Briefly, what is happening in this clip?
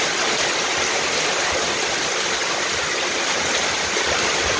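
Heavy rain falling steadily on garden plants, roofs and paving: a dense, even hiss with no letup.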